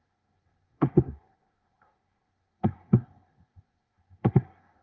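Three loud double knocks: pairs of sharp thuds coming about a second and a half apart.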